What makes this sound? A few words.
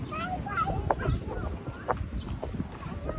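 children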